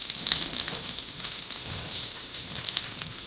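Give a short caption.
Butter and olive oil sizzling faintly in a stainless-steel frying pan, with English muffin halves toasting in the hot fat.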